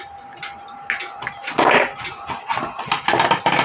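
Hands working on a cuckoo clock at the bench: a short, loud knock or scrape about one and a half seconds in, then a quick run of light clicks and rattles from small clock parts being handled.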